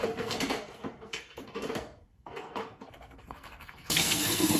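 Bursts of rustling, scratching strokes with short gaps as long hair is worked over while bent forward. About four seconds in, a steady, louder hiss starts abruptly.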